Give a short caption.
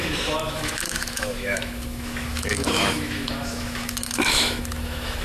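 Indistinct talking throughout, with a few sharp clicks and knocks from the cable machine as a single-arm cable raise is worked.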